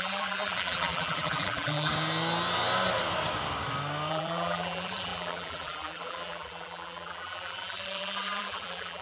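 1989 Arctic Cat Jag 340 snowmobile's two-stroke engine revving as the sled is ridden past. It is loudest about three seconds in, where its pitch drops sharply and then climbs again as it pulls away.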